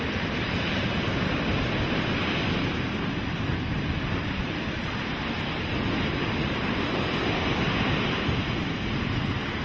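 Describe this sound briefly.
Heavy surf breaking and washing up a sandy beach, a continuous rushing that swells and eases with the waves.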